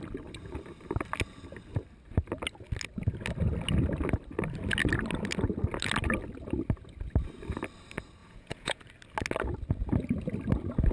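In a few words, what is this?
water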